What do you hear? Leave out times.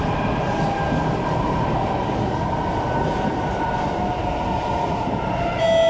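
Inside a C751B metro train car under way: a steady rumble of wheels and running gear.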